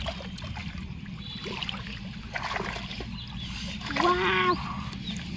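Water splashing and sloshing as someone wades through a weedy pond and handles a caught fish, with one short call about three and a half seconds in.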